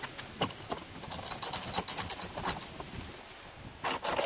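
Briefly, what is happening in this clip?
Socket ratchet wrench clicking rapidly as it drives 5/16-inch lag screws through a steel door-reinforcement plate into the wall studs. The clicking comes in repeated runs.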